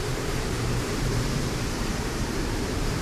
tree with dry leaves, Daisen-in garden, Kyoto - november winds, tree